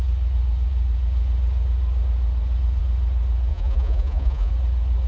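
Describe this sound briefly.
Steady low rumble of a pickup truck driving, heard from inside the cab.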